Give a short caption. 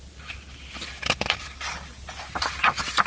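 Pages of a hardcover picture book being turned by hand.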